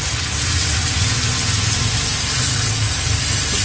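Long beans, tomato and spice paste sizzling steadily in hot oil in a non-stick pan on a high flame, just after a splash of water has been added, while a silicone spatula stirs through it.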